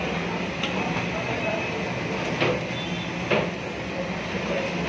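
A steady low rumble of kitchen noise, with a few short sharp clinks of a large metal ladle working against a big biryani cooking pot, about one, two and a half and three and a half seconds in.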